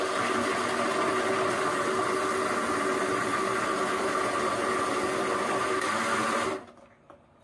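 Countertop blender running steadily, blending gulaman and milk into a shake. It stops about six and a half seconds in and starts up again within a second.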